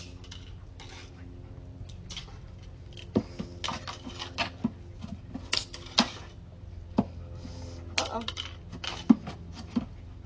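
Irregular light metallic clinks and clicks, a dozen or so, scattered through the last two-thirds over a steady low hum.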